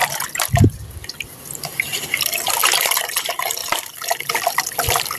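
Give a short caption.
Wet sand squeezed and crumbled by hand in a tub of muddy water: squelching, dripping and splashing.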